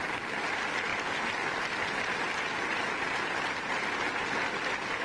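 Studio audience applauding steadily, a dense even clapping from a large crowd.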